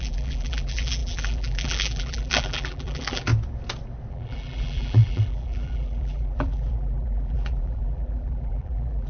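Foil wrapper of an Upper Deck Spider-Man Metal Universe trading-card pack crinkling and tearing as it is ripped open, for about four seconds. This is followed by a short swish about four and a half seconds in and a few soft clicks as the cards come out and are thumbed through, over a steady low hum.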